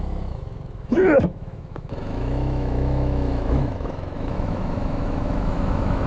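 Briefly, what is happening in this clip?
BMW G310 GS single-cylinder motorcycle engine pulling away and accelerating along the road, its pitch rising and falling through the gears, under a steady rumble of wind and road noise.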